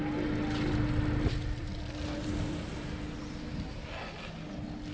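Garden hose spraying water against the underside of a car's front bumper, a steady hiss of spray with a constant low hum beneath it and one sharp knock about one and a half seconds in.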